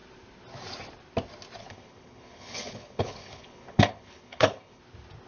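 Zucchini slid along a wooden mandoline slicer's blade under a plastic hand guard: two swishing slicing strokes, each ending in a sharp knock, then two more sharp knocks.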